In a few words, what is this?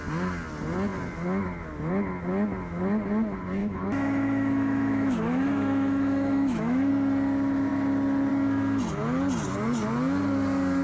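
snowmobile engine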